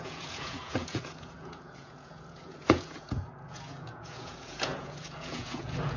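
Bubble-wrapped amplifier circuit boards being packed into a cardboard box: plastic wrap rustling, with a few sharp knocks as boards are set down against the cardboard, the loudest about halfway through.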